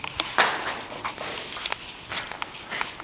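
Footsteps on a hard floor, with irregular scuffs and sharp knocks.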